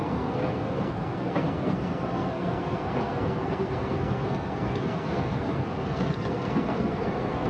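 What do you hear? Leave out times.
R32 subway train running through a tunnel: a steady rumble of wheels on rail.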